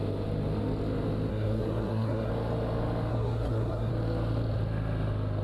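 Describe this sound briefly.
BMW F800GS parallel-twin motorcycle engine heard through its open exhaust, cruising at low, fairly steady revs.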